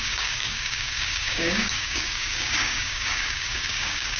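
Slices of spiced beef and chicken pastrami sizzling steadily in oil in a stainless steel frying pan, with scattered small pops and spits.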